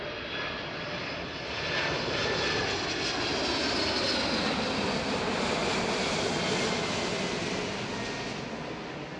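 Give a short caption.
Boeing 747-400 jet airliner on final approach, its four engines growing steadily louder with a high whine.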